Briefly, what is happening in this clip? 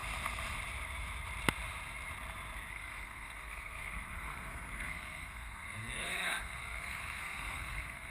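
Wind rushing over the microphone during a paraglider flight, a steady rumble and hiss, with a few sharp clicks scattered through it.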